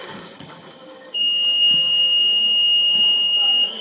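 Gym scoreboard buzzer sounding one long, steady, high-pitched tone, starting about a second in and lasting about two and a half seconds before cutting off.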